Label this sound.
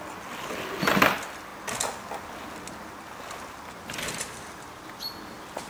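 mountain bike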